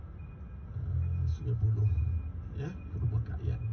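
A man's voice over a bus's microphone and loudspeakers, with the bus's engine and road rumble running underneath.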